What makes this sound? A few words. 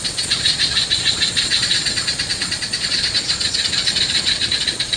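insects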